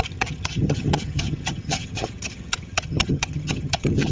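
Wooden pestle pounding and turning shredded vegetables and chilies in a mortar: quick wooden knocks, about four or five a second, with a few heavier, duller thuds of the wet mash.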